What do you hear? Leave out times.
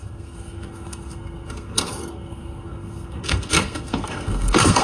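A few sharp clicks and knocks.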